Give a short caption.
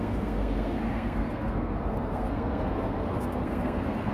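Meerkat digging with its forepaws in loose sandy soil.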